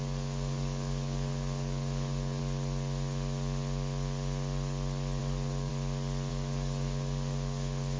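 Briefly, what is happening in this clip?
Steady electrical mains hum with a buzz of overtones, unchanging, from the commentary microphone and sound system left open between announcements.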